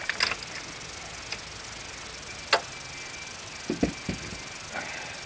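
A few sharp clicks and dull knocks from handling, over a faint steady insect trill.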